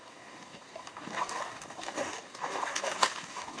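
Water splashing and sloshing at the bank as a hooked brown trout thrashes at the surface, in irregular spurts that grow louder over the last few seconds.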